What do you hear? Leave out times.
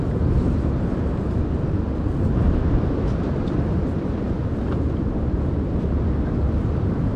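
Wind blowing across the microphone: a steady low rumble.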